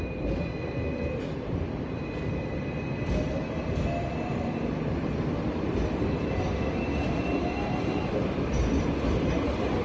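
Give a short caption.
Hong Kong double-decker tram running along street rails, heard from inside on the upper deck: a steady low rumble of the wheels and running gear, with thin high wheel-on-rail squeals that come and go and a few short clicks.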